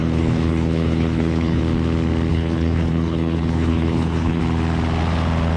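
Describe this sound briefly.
Single-engine Cessna's piston engine and propeller running at takeoff power.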